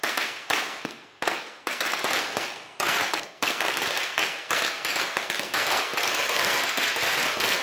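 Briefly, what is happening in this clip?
A long string of firecrackers laid along the road going off.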